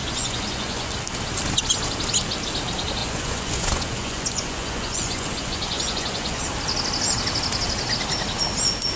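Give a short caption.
Small songbirds chirping: many short high call notes and a few brief trills scattered throughout, over steady background noise.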